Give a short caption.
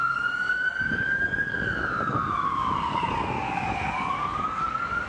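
A steady hiss.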